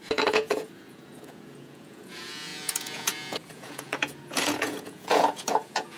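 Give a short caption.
A stationary woodworking machine runs with a steady whine while a pine workpiece is fed through it.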